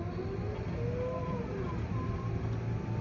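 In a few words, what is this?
bus engine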